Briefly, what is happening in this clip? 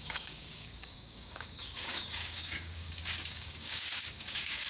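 Split bamboo strips rustling and clattering against each other as they are handled and bound into a fish-trap frame.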